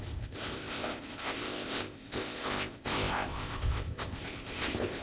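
Thin plastic refrigerator bag rustling and crinkling in short irregular bursts as a watermelon half is handled into it.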